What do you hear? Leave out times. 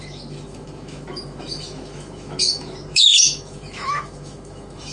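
Two pet cockatiels squabbling: many short high chirps and chatter throughout.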